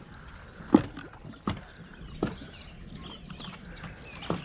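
Small waves slapping against a small boat's hull in irregular knocks, about one every second, over a low rumble of wind on the microphone.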